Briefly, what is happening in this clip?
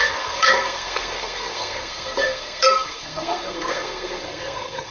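Tomatoes frying with fried onions in hot ghee in a large aluminium pot. A metal perforated spoon stirs and scrapes through them, clinking against the pot's side with short ringing knocks.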